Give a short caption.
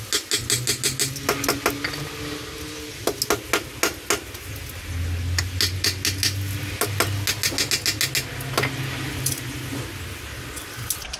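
A wooden baton knocking repeatedly on the spine of a Ruike Jager F118-G fixed-blade knife, driving it down through a branch to split it lengthwise.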